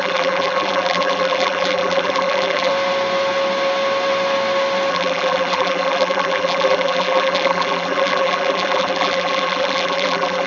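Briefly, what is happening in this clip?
Milling machine running steadily with a constant whine, its spindle turning an end mill.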